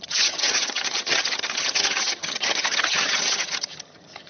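Clear plastic bag holding headbands crinkling as it is handled and lifted out of a box, with tissue paper rustling; the crinkling stops about four seconds in.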